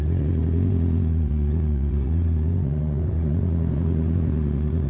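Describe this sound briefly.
Honda CB650R's inline-four engine running steadily through a loud exhaust while riding.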